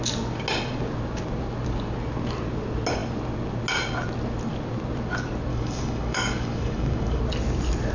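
Metal fork clinking against a plate of spaghetti as it twirls the noodles: several sharp clinks a second or two apart, over a steady low hum.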